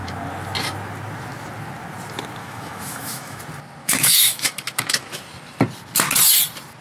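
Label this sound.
nail gun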